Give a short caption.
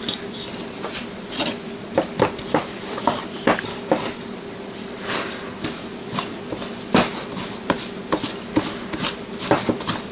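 A wooden spoon stirring stiff bread dough in a stainless steel bowl, knocking against the metal in irregular clicks and knocks, a few of them sharp and loud. A steady low hum runs underneath.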